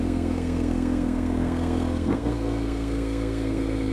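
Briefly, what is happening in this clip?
Honda XR250 Tornado's single-cylinder engine running steadily while the motorcycle is ridden along the road.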